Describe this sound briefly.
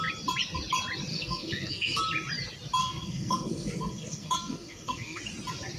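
Many small birds chirping and calling.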